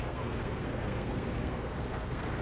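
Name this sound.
wind noise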